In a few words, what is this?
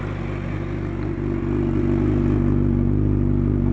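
engine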